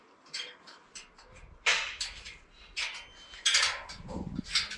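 Irregular rustling, crackling and light knocks of a hat and clothing being handled and adjusted on a fence rail, growing busier after about two seconds.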